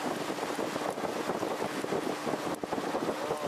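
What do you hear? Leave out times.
Wind buffeting the microphone over the rush of river water past a longboat moving at speed: a loud, steady rushing noise.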